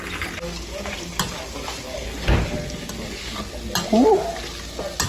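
Hot oil sizzling as food fries in a stainless steel pot, with metal tongs clacking against the pot rim four times as the pieces are turned; the loudest clack comes a little past halfway.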